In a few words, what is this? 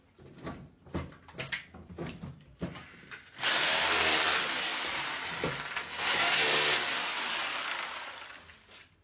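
drill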